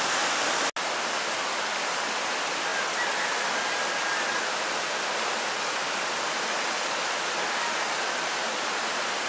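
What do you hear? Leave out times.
Horcones River rushing over boulders and small cascades: a steady, even rush of water.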